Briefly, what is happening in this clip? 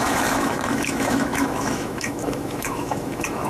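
Close-up mouth sounds of chewing steamed shellfish, with scattered small clicks as shells are handled and pried apart by hand.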